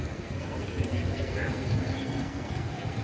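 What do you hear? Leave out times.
Busy city street ambience: a steady low rumble of traffic with scattered voices of passers-by.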